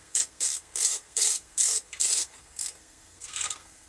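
Screwdriver turning a screw in the terminal block of an X-ray transformer head: about eight short, irregularly spaced rasping scrapes of the metal tip working in the screw.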